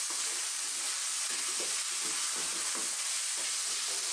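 Chicken strips, onion and carrot sizzling steadily in hot oil in a wok on high heat, with a wooden spatula stirring and scraping through the food in short irregular strokes.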